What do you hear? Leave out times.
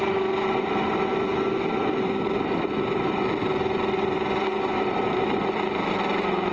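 Multirotor drone's electric motors and propellers running in flight, heard from its onboard camera: a loud, steady drone of several held tones that drift slightly as the throttle changes.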